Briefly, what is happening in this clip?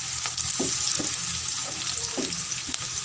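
Chopped onions and green chillies sizzling in hot oil in a pan, being stirred with a wooden spatula.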